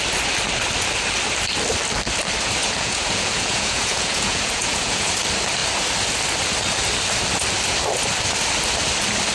Soundscapes > Nature
rain hits leaves
The rain patters against the dense leaves.
leaves, rain, soundscape